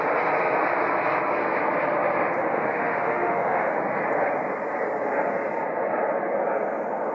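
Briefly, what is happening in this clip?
Boeing 787-9 Dreamliner's GEnx-1B turbofans at takeoff thrust as the airliner lifts off and climbs away.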